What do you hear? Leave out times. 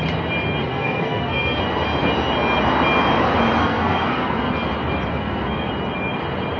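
Busy city street traffic noise.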